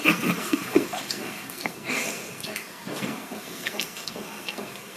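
A baby eating spaghetti with her hand: soft, wet smacking and squelching mouth sounds with small clicks, busiest in the first two seconds.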